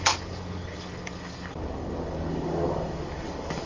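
A single sharp knock about a quarter second in, over a steady low hum, with faint muffled sounds later on.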